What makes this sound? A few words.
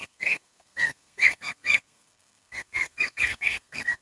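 bird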